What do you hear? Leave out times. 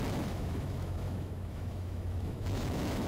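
Freight train of autorack cars rolling past close by: a loud, steady rumble of steel wheels on the rails.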